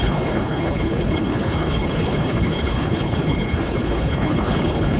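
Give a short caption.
Steady mechanical droning at an even level with no distinct events, and two faint high steady whining tones above it.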